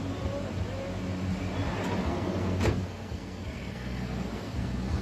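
Shuttle van's engine running at low speed, heard from inside the cabin as a steady low hum. A sharp click comes about three seconds in, and two more near the end.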